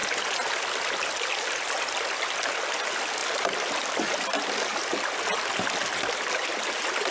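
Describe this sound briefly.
Creek water rushing steadily through a small metal gold-washing sluice and over the stones around it.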